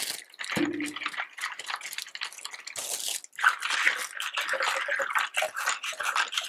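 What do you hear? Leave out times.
Clear plastic wrap crackling around a fast-food drink cup as it is gripped and handled, mixed with sipping through a plastic straw. The crackle is dense and full of sharp clicks throughout.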